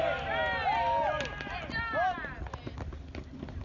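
Several voices yelling and cheering at once, loudest in the first two seconds and fading after, with a few sharp claps among them: players and spectators reacting to a batted ball.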